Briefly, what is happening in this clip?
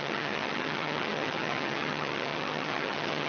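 Flash-flood torrent of muddy water rushing down a rocky mountain stream bed, a loud, steady rushing noise.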